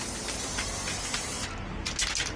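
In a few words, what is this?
spray can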